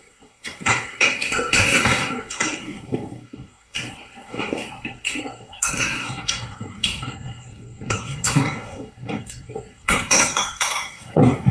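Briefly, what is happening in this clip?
A spoon and chopsticks clinking and scraping against a ceramic soup bowl while eating.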